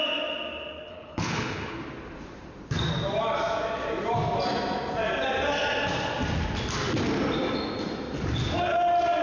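Volleyball rally in an echoing gym: sharp smacks of hands striking the ball, the first about one and a half seconds in and another a second and a half later, with more hits and players' shouted calls through the rally.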